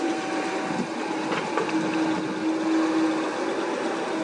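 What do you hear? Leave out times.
Komatsu PC78US mini excavator's diesel engine and hydraulics running steadily under load with a constant whine while the bucket digs and dumps soil.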